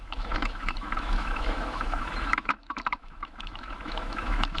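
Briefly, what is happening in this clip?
Mountain bike riding down a forest trail covered in leaves: tyres rolling over dirt and dry leaves, with many short rattles and knocks from the bike over bumps, under a low rumble of wind on the microphone.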